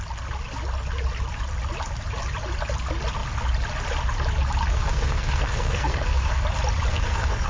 Genappe, Belgique - Cala river
The Cala river is a small river, flowing from Genappe to Court-St-Etienne. It's an industrial landscape approaching the big road called avenue des Combattants.
Genappe, Belgium, 30 August, ~09:00